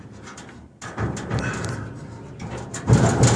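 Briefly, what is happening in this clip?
Heavy metal parts of an old crane's machinery being worked by hand.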